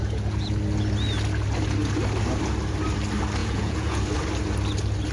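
A steady low droning hum, like a motor running at a distance, over a haze of wind and water noise, with a few short high chirps.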